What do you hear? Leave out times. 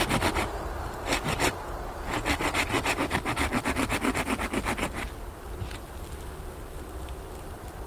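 Hand saw cutting wood: two short runs of strokes.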